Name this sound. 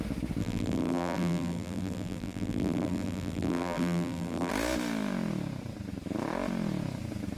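motorcycle engine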